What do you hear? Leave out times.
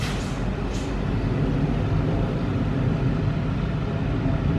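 A heavy vehicle's engine running with a steady low rumble.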